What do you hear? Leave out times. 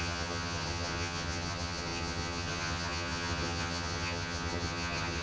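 Water washing and lapping against a kayak as it is paddled, heard muffled through a GoPro's waterproof case, with a steady, fast-pulsing insect chirr in the background.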